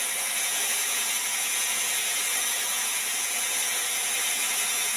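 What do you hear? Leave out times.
Sawmill band saw running steadily: a loud, even, high-pitched whirring hiss from the blade and machinery that does not change.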